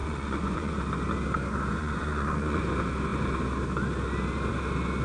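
Ford truck engine idling steadily, a low hum under a hiss, with one faint click about one and a half seconds in.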